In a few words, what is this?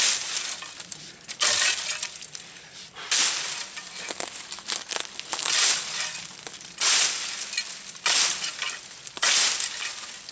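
brambles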